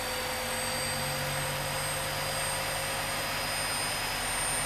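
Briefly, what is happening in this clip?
Large radio-controlled EC135 model helicopter's turbine engine running on the ground, with its whine rising slowly and steadily as the main rotor turns and spins up.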